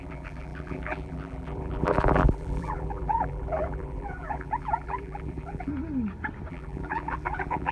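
Pekingese puppies yipping and whimpering in short, high squeaks while they play, the calls coming thicker in the second half. A brief loud burst of noise cuts in about two seconds in.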